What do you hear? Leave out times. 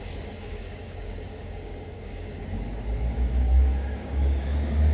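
Class 158 diesel multiple unit's engines idling with a steady low hum.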